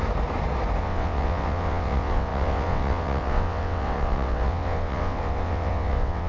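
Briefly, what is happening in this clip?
Steady rumble and hiss of road and wind noise from a storm-chasing van on the move, heaviest in the low end.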